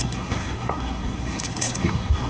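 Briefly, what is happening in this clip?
Glass marbles being set down one by one on a perforated hardboard tray, giving sparse, irregular light clicks of glass on board and against neighbouring marbles, over a faint low rumble.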